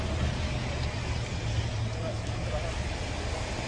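Chevy Impala engine idling steadily, a low even hum, while the newly replaced radiator draws in coolant.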